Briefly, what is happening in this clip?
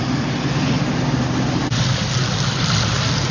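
Circle-track race car engines running at low speed, a steady low rumble.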